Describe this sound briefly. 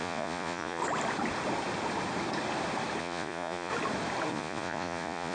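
Fast river current rippling and gurgling steadily.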